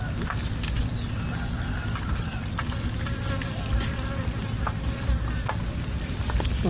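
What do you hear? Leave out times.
A group of cats eating rice off the ground: scattered small clicks of chewing and lapping, over a steady high insect drone.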